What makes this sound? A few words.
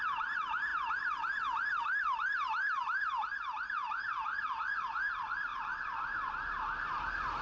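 siren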